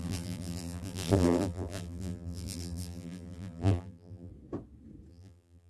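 A few sharp knocks and clunks in a car's interior, the loudest about a second in and another about three and a half seconds in, over a low rumble that dies away.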